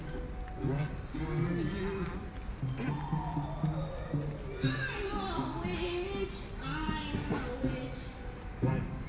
Tamsui District, New Taipei City - party
Riverside Park at night, In the woods next to the restaurant, Just some of the kids games and activities, Binaural recordings, Sony PCM D50 + Soundman OKM II